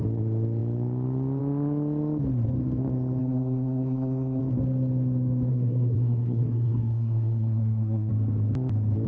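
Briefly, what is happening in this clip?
2013 Kawasaki Ninja ZX-14R's inline-four engine through Yoshimura mufflers, under way.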